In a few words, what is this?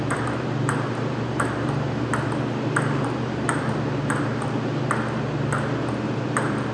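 table tennis ball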